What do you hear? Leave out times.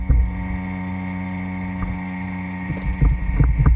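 Electric vacuum pump running with a steady hum as it draws vacuum on a plastic vacuum bag for resin infusion.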